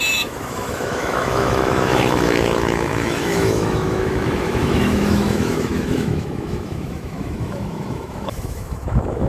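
A motor vehicle passing on the road beside the cyclists: its engine note swells, then falls in pitch as it goes by. A short high beep sounds just under half a second in.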